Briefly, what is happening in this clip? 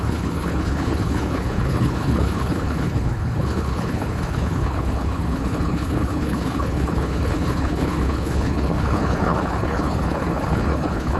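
A road vehicle's engine running steadily at an even pitch, with a continuous low rumble.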